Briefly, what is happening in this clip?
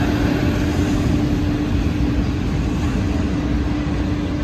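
Tatra KT4D tram running off down the street: a low rumble with a steady hum, slowly fading as it draws away.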